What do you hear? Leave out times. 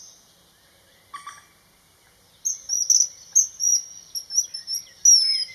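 Common kingfisher calling.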